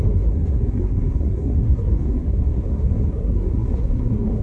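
Airbus A321neo airliner heard from inside the cabin while rolling on the ground: a loud, steady rumble of jet engine and airframe noise with a faint steady whine over it.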